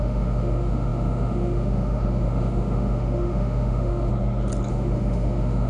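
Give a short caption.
Steady low hum.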